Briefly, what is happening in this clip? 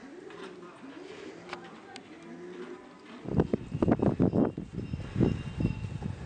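Pigeons or doves cooing.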